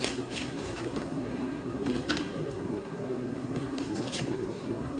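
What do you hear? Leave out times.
Kitchen knife slicing aloe vera leaves on a cutting board.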